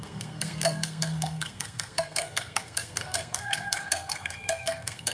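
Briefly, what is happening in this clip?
Eggs being beaten in a ceramic bowl with a metal spoon: the spoon clinks against the bowl in a fast, steady rhythm of sharp clicks.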